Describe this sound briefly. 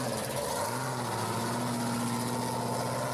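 Pro street V8 engines idling and revving in short throttle blips as the cars pull past, among them a supercharged 1970 Camaro with its blower sticking up through the hood.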